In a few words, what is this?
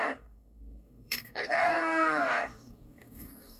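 bleating animal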